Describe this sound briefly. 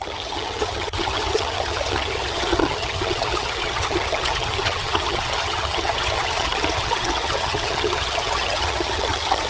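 Shallow rocky stream running over stones: a steady rush of flowing water.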